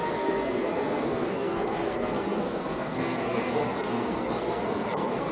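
Steady ambient din of a roofed shopping arcade: shoppers' footsteps and distant voices blending into a continuous murmur.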